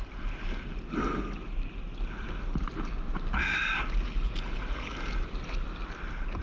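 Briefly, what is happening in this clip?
Sea water sloshing and splashing around a surfboard, heard at the waterline, with wind buffeting the microphone and a few brief splashes.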